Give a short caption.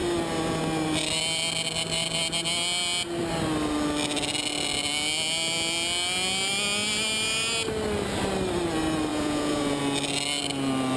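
IAME Parilla Reedster KF1 125 cc two-stroke kart engine at racing speed, heard from on board the kart. Its note climbs as it accelerates and drops as it slows for corners, several times over.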